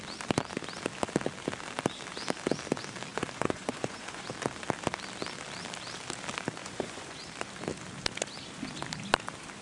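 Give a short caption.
Steady rain, with many sharp, irregular taps of drops hitting close by.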